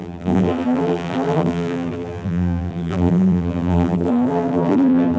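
Rally car engine on a gravel stage. The throttle comes on hard about half a second in, and the revs then climb and drop several times as the car slides around a hairpin and accelerates away.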